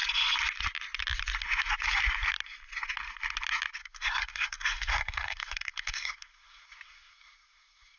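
Irregular rustling and scraping with scattered clicks and low bumps, fading away about six seconds in.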